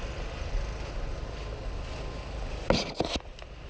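A single sharp crack about three seconds in, followed by a few fainter clicks, over a steady low rumble.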